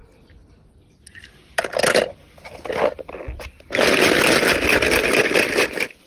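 Toy cars clattering against each other in a plastic basin: two short rattles, then a dense run of knocks and clicks for about two seconds.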